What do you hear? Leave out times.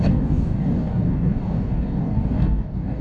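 Toyota Voxy ZRR80W's 2.0-litre four-cylinder engine running, heard from inside the cabin as a steady low rumble.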